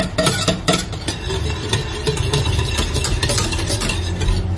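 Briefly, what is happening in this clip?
Metal wire whisk stirring thick lentil soup in a stainless steel pot, with rapid clinks and scrapes against the pot's side.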